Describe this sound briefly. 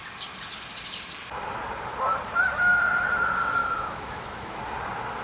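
A rooster crowing.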